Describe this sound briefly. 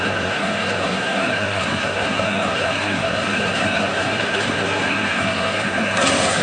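Metal clicks and knocks from tightening the four-jaw chuck.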